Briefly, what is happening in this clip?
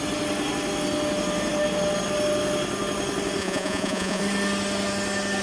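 CNC lock-hole and hinge drilling machine for wooden doors running, with its dust extraction: a steady mechanical hum and whine with several held tones over a hiss.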